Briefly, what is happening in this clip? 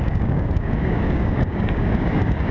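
Wind buffeting the camera microphone on a moving bicycle, with the rolling noise of the tyres on asphalt underneath.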